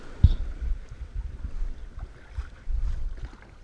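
Water churned up by a raw-water intake surging around a small boat: low rumbling with a thump about half a second in, further surges, and faint splashing.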